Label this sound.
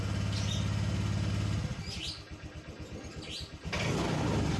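scooter engine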